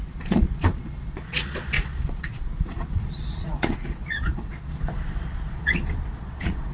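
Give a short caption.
Foam mattress toppers being unfolded and laid over the folded-down seats of a van, giving irregular soft knocks, bumps and rustling throughout.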